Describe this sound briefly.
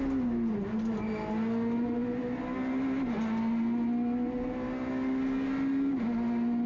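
Peugeot 208 R2 rally car's 1.6-litre naturally aspirated four-cylinder engine heard from inside the cockpit, driven hard at high revs. Its pitch holds high and drops sharply several times before climbing back, as it changes gear and lifts through the corners.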